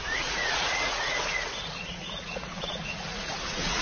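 Beach ambience: a steady wash of surf with a few faint, short bird calls over it.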